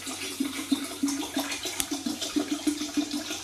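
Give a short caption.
Club soda poured from a plastic bottle into a glass pitcher holding a dark syrup mixture.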